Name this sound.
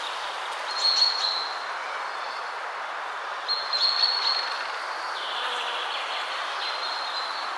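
birds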